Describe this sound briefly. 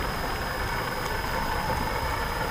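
Steady muffled underwater noise picked up by the camera in its housing.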